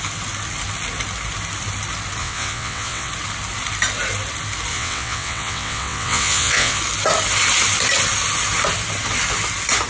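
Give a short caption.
Noodles, cabbage and greens sizzling in a metal wok.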